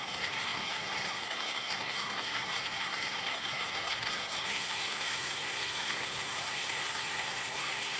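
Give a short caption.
Metal lathe running under power.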